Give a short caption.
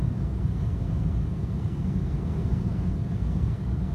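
Jet airliner cabin noise while the plane rolls along the ground: a steady low rumble with a faint steady whine above it.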